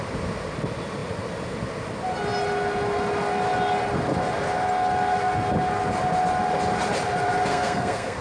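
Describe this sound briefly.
Moving train's wheels and carriage running on the rails with a steady rumble and clatter.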